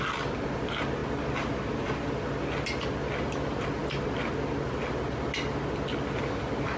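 Mouth sounds of chewing a crisp green leaf, then metal chopsticks clicking a few times against a plate while picking up noodles, over a low steady hum.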